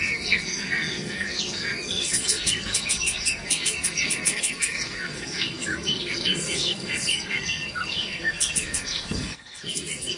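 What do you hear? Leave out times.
Fairly faint outdoor chorus of many birds chirping and warbling over a steady high-pitched insect drone.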